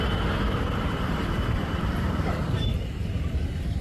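Road traffic noise: a steady low rumble of passing vehicles, the higher sounds thinning out about three seconds in.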